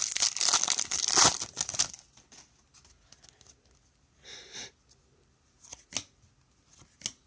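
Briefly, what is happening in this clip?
Foil baseball card pack wrapper ripped open.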